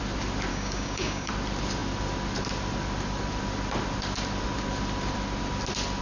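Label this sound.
phone parts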